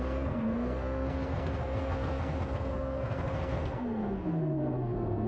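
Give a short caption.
Nissan Silvia S15 drift car's engine heard from inside the cabin, its revs rising and falling as the throttle is worked through a drift, with tyre squeal.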